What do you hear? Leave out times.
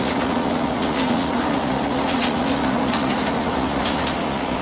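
Bus engine running steadily, heard from inside the moving bus: an even drone with a steady low hum and light clicks and rattles now and then.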